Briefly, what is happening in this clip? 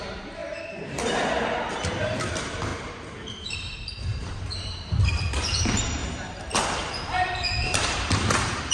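Badminton play in an echoing gymnasium: racket strikes on shuttlecocks, many short high squeaks of court shoes on the wooden floor, and dull thuds of footfalls, with players' voices.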